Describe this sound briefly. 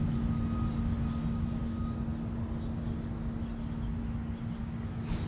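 A motor running steadily, making a constant low hum over a low rumble.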